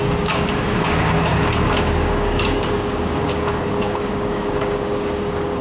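Plastic pipe fitting being handled and screwed onto an instant water heater's water inlet: scattered light clicks and taps over a steady background hum.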